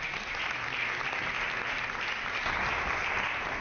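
Audience applauding: many people clapping at once in a steady stream.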